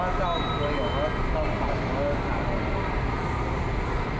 Pingtung Station, Pingtung City - In the station lobby
In the station lobby